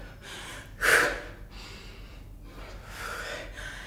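A woman breathing hard from exertion during a dumbbell exercise: several audible breaths, the loudest a sharp one about a second in.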